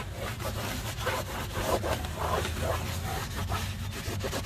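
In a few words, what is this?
rag wiping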